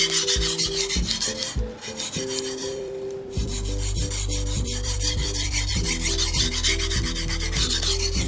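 A Japanese sashimi knife (yanagiba) is stroked back and forth by hand on a green whetstone, steel scraping on stone in repeated strokes as the front double bevel is ground in.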